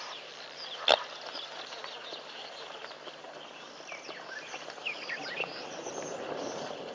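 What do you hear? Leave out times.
Wild birds calling and singing around a bush waterhole: many quick high chirps throughout.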